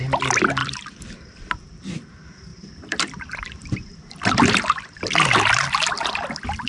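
Water splashing and sloshing in short bursts around a tarpon held by the jaw alongside a small boat, with the longest stretch of splashing in the last few seconds.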